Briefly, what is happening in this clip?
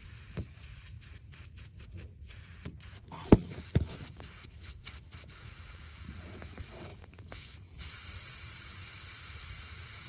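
A steady faint hiss of water escaping under pressure from a small leak in a copper pipe at a crossover, the pipe worn through by age and wear. Fingers handling the wet pipe make short clicks and a few sharp knocks.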